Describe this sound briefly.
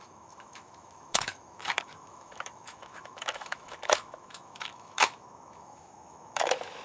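Portable cassette player being handled.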